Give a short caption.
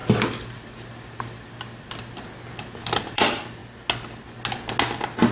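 Scattered light clicks and taps of small hand tools, a screwdriver and an Allen key, against a wooden workbench and a plastic camera housing.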